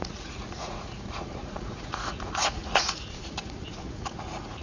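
Knife blade cutting through foamcore board: faint crunching and crackling of the foam with a few sharper clicks, loudest about three seconds in.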